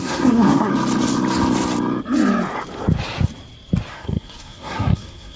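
Leopard growling in a low snarl lasting about two seconds, followed by several short, separate growls or knocks.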